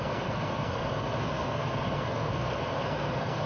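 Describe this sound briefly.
A few knocks.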